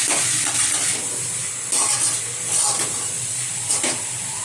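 A metal spatula stirs and scrapes a thick coconut-and-jaggery mixture in a steel kadai over a medium gas flame, with sharp scraping strokes about once a second over a steady sizzle. The jaggery is cooking down with the coconut and must be stirred constantly so it does not stick to the bottom.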